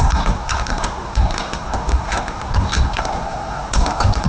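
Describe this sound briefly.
Computer keyboard being typed on: quick, irregular runs of keystrokes with short pauses between them, over a steady background hum.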